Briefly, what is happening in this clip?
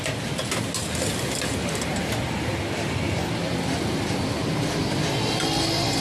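A metal spoon clinks and scrapes irregularly against a stainless-steel bowl as bhelpuri is tossed and served. Underneath runs a steady low hum of street traffic with background voices.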